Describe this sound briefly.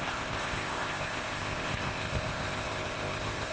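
BMW 3 Series engine idling steadily under the open hood, with the air conditioning running.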